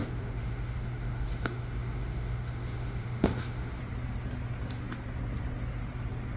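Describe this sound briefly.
Hands working potting mix around a geranium in a terracotta pot. A few soft clicks over a steady low hum.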